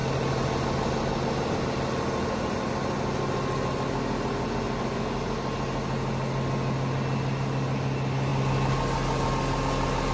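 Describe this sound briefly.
Cummins ISL9 inline-six diesel engine of a Peterbilt 320 garbage truck idling steadily.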